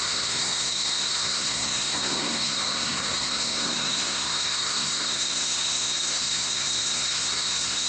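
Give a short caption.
Band saw running and ripping wooden planks into thin strips: a steady high hiss, with a lower rasping sound that comes and goes as the wood is fed through the blade.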